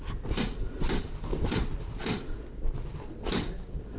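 Footsteps crunching on loose gravel at a steady walking pace, about two steps a second.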